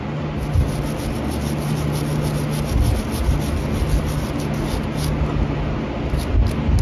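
A small wire brush scrubbing the metal ring terminal of a battery ground cable in rapid, even scratching strokes, about five a second. The strokes start about half a second in and stop near the end. The brushing cleans the terminal's contact face for a better connection.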